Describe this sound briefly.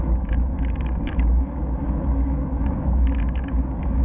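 Wind rumbling on the microphone of a camera mounted on a moving bicycle, with the bike's tyre noise on tarmac.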